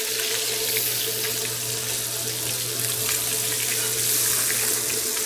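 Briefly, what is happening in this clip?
Grouper fillets sizzling in hot butter and oil in a stainless frying pan as they sear: a steady hiss with small crackles of spatter. A steady low hum runs underneath.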